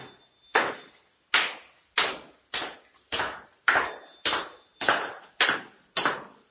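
Hard-soled footsteps going down stone stairs, about two sharp steps a second, each ringing briefly in the bare stairwell.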